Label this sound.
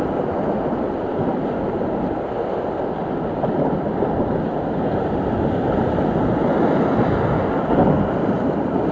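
river rapids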